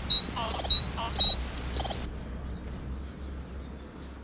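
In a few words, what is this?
chirps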